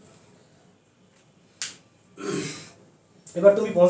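A single sharp click about two seconds in, followed by a short breathy sound, then a man starts speaking near the end.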